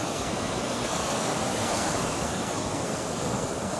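Ocean surf breaking and washing up the beach: a steady, even rush of waves.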